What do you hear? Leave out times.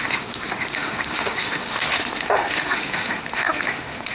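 A litter of three-week-old puppies lapping and smacking at wet oats and goat yoghurt in plastic bowls: a busy, irregular patter of small licks and slurps from several mouths at once.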